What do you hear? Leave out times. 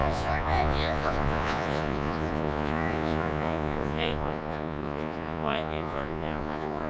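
Seawater sloshing and lapping against a camera held at the water's surface, with a few louder surges, while voices are heard faintly.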